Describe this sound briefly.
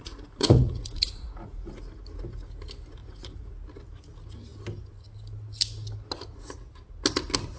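Plastic wiring connectors and harness being handled and plugged into the plastic housing of a Mercedes W204 front SAM module: scattered clicks, light knocks and rattling.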